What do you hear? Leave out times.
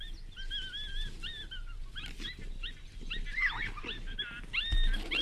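A group of coyotes yipping and howling in a continuous chorus of quick rising and falling calls.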